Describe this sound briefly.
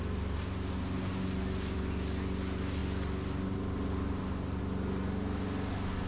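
A boat's engine running steadily while trolling at speed, with a constant rush of wind and water.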